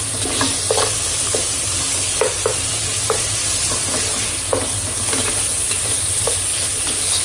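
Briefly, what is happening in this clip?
Mutton and ground spices frying with a steady sizzle in a pot, the bhuna stage of cooking the masala until the oil separates.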